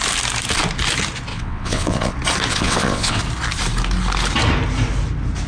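Clear plastic packing bag crinkling and cardboard box flaps rustling as a shipping box is unpacked, in irregular rustles with light knocks.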